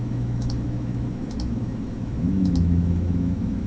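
Three faint computer mouse clicks, about a second apart, over a low steady hum.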